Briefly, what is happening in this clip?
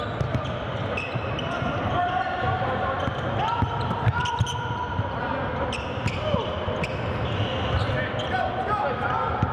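A basketball dribbled and bouncing on a hardwood gym floor with sharp knocks, mixed with players' indistinct shouts and talk carrying through a large gym hall.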